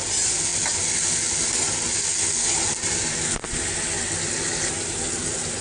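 Chopped tomatoes and onions sizzling in hot oil in a pan while a steel spoon stirs them, softening the tomatoes for a curry masala. There is one sharp click a little past halfway.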